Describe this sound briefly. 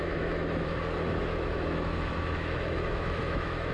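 Husqvarna Svartpilen 401's single-cylinder four-stroke engine through its stock exhaust, running at a steady cruise.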